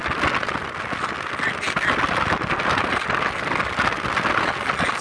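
Steady rushing road and wind noise of a taxi driving at highway speed, heard from inside the car, with a dense crackle of wind buffeting the phone's microphone.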